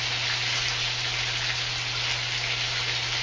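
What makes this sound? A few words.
deep frying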